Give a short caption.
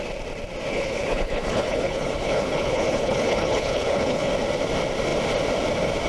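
Waterfall pouring and splashing straight onto the camera: a loud, steady rush of falling water.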